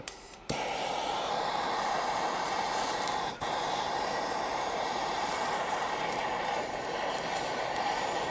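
Handheld gas torch clicks alight about a second in and burns with a steady hiss, melting beeswax into a pinhole leak in an oak barrel head to seal it. The torch cuts off suddenly at the end.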